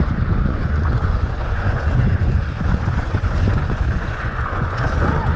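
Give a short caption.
Wind rushing over the microphone and the clatter of a mountain bike rolling down a dirt trail, with a few sharp knocks from the bike over rough ground.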